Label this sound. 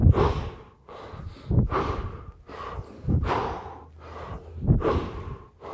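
breathing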